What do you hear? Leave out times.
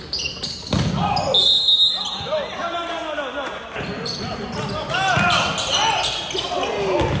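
Basketball game in a large gym: a ball bouncing on the hardwood court, several short high sneaker squeaks, and players and spectators shouting, with the sound echoing in the hall.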